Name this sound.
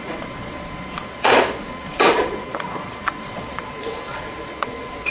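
glass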